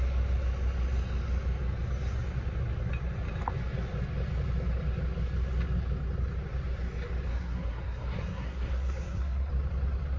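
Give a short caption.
Hitachi Zaxis 110 MF excavator's diesel engine running steadily while it digs a trench.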